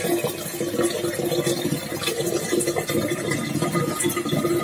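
Freshly poured boiling water in a glass demijohn, irregularly bubbling and crackling, with a low tone that comes and goes.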